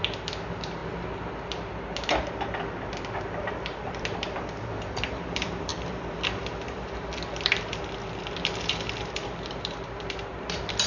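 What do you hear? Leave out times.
Ghee with cumin seeds and red chilli powder sizzling in a small steel tadka pan: a steady frying hiss dotted with crackles and pops.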